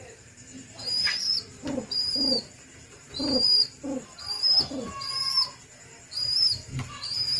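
Young pigeon squab, not yet able to fly, giving repeated short, high-pitched squeaking calls, about one a second, with some lower, softer sounds between them midway.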